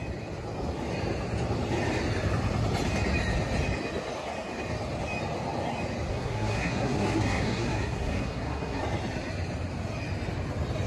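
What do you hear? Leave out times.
Double-stack intermodal container cars of a freight train rolling past at about 50 mph.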